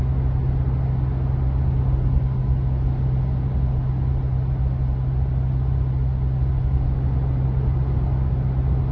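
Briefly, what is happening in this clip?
Steady low drone of engine and tyre-on-road noise heard inside a car's cabin while cruising at highway speed.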